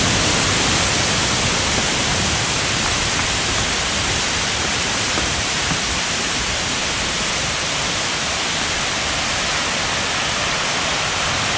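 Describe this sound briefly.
Rushing water of a canyon creek and its falls.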